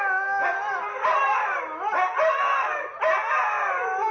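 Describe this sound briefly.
Two husky-type dogs howling together, their wavering howls overlapping.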